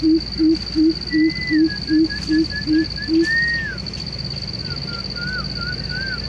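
Greater coucal calling: a run of about ten evenly spaced low hooting notes, some three a second, that stops a little past halfway. A smaller bird gives short whistled phrases alongside, over a steady high-pitched insect trill.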